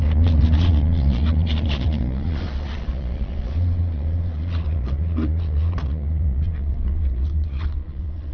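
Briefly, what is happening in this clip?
Scratchy scrapes and clicks of a gloved hand rubbing and prodding rusted car underbody metal, over a steady low rumble.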